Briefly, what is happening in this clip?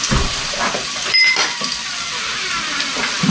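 Salmon fillets frying in hot oil in a skillet, with a steady sizzle.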